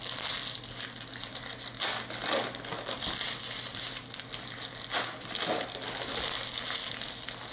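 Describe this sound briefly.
Foil trading-card pack wrappers crinkling as packs are handled and opened, with cards riffled and tapped on the table: a busy run of sharp crackles and clicks.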